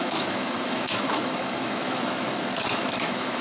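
Two Beyblade Burst spinning tops, Geist Fafnir F4 8' Absorb and Brutal Luinor L4 13 Jolt, clash in a plastic stadium. About seven sharp plastic clacks come at irregular intervals, two close together about two and a half seconds in.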